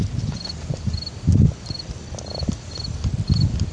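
A cricket chirping in short high pulses about twice a second, with dull low rustles and thumps close to the microphone over it, the loudest about one and a half seconds in.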